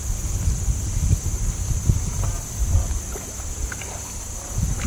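Outdoor ambience by a pond: a low wind rumble on the microphone under a steady high drone of insects.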